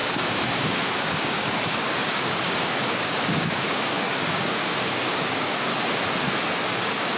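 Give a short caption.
Cusarare Falls, a tall waterfall pouring down a rock face and crashing into its pool: a steady, unbroken rush of water.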